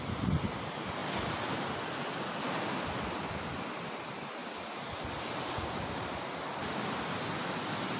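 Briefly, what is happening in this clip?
Sea surf washing steadily onto the shore.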